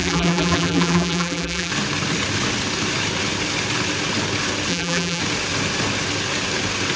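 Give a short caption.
A few clicks as the lid is seated on a Robot Coupe commercial food processor.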